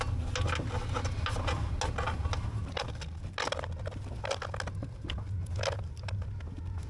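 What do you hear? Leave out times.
Metallic clicks, taps and scrapes of tools and bolts being worked around a dozer's flywheel housing and torsional damper.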